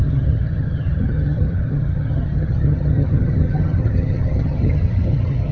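Low, steady rumble of an approaching diesel freight train's locomotives, growing slightly louder about three and a half seconds in.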